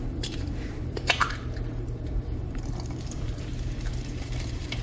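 Butter bubbling and crackling in a hot pan, with scattered sharp pops over a steady low hum.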